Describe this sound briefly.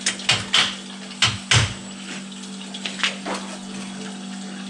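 Water spraying hard from a hose spray gun onto a stainless steel milk filter housing in two long bursts.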